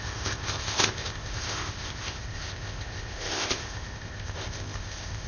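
Clear plastic packaging rustling and crinkling as a rain jacket is pulled out of its bag, with a few sharp crackles, the loudest about half a second in, over a steady low rumble.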